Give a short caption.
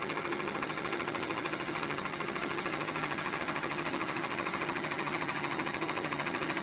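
Four-head Happy commercial embroidery machine stitching logos onto jackets.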